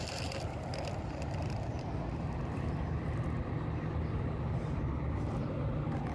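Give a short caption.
Steady low outdoor rumble.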